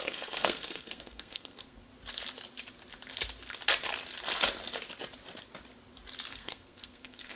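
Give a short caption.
Foil trading-card pack wrappers crinkling in irregular bursts as they are handled and torn open, with cards being shuffled between the bursts.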